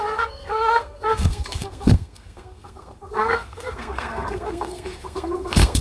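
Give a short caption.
Domestic hens clucking and calling, with repeated rising calls and quick runs of clucks. Several sharp knocks sound among them.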